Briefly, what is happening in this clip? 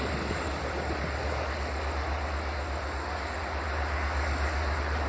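A train at a station.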